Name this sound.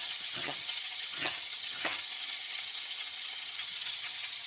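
knife chopping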